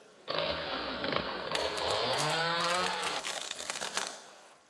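Chainsaw running, starting suddenly about half a second in, revving up and back down, then fading out near the end.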